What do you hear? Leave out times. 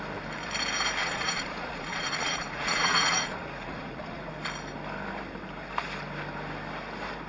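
Water splashing along the hulls of a small trimaran sailing through choppy waves, with wind buffeting the microphone.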